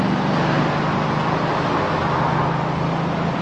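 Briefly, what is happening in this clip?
Motor vehicle and road noise: the steady hum and rush of a car, heard through several short clips cut together.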